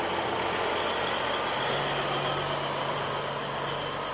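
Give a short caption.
Diesel engines of classic semi tractors running as the trucks drive slowly past one after another.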